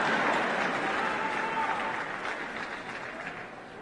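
Convention hall crowd applauding, fairly faint, dying away to near silence toward the end.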